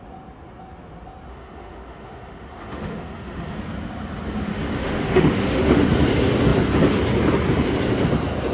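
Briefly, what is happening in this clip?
Level-crossing warning bell ringing steadily as a 521-series electric train passes.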